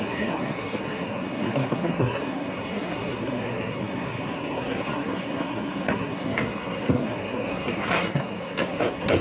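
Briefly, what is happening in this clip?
JCB backhoe loader's diesel engine running steadily as the backhoe arm and bucket work soil in a trench. Scattered sharp metallic clanks and knocks come from the bucket and linkage.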